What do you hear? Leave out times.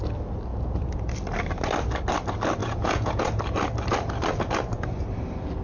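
Hand pepper mill grinding fresh black pepper.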